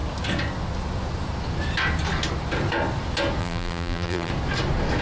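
Socket wrench ratchet clicking in a few scattered strokes on a long extension, backing off nuts inside a cast-iron table saw cabinet, over a low steady hum.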